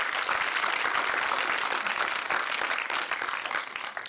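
Audience applauding: a loud, dense wash of many hands clapping at once, dying away near the end.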